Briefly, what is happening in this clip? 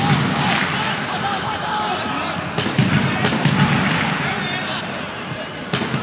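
Football match sound at pitch level during open play.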